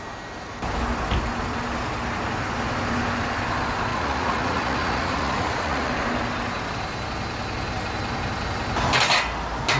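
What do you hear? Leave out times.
Solaris Urbino 12 city bus running at a stop, a steady engine hum.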